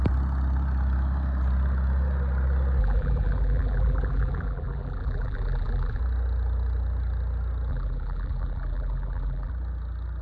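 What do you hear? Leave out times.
Vintage tractor engine running steadily at low speed as it drives.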